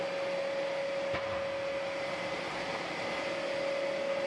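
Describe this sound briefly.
A two-layer blown film extrusion line running: a steady rushing hum with a constant mid-pitched whine.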